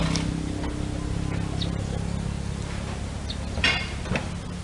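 Mazda pickup truck's engine running with a steady low hum that fades as the truck settles on the scale. A little after three and a half seconds in come two short clicks, the driver's door being unlatched and opened.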